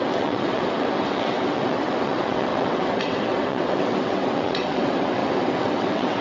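Steady loud mechanical noise from an ingot-casting line, its chain conveyor of metal moulds running, with two sharp metallic clinks of a steel tool striking the moulds about two and a half and four and a half seconds in.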